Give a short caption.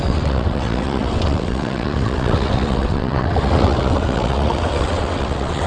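Wind buffeting the microphone with a steady low rumble, over small waves washing against the shore.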